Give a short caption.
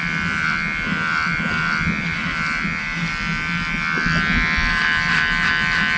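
Cheap cordless dog grooming clipper buzzing steadily as it trims beard and stubble on the face and neck.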